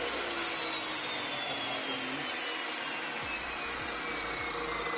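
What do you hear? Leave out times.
Stanley SSC22 14-inch abrasive chop saw running free with no load, its motor and wheel giving a steady loud whine.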